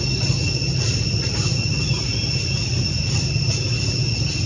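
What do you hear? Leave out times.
Steady, unbroken high-pitched insect drone, with a low rumble underneath.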